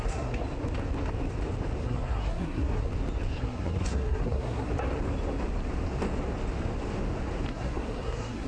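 Steady rumbling din of a subway station transfer passage, heaviest in the low end, with faint scattered clicks.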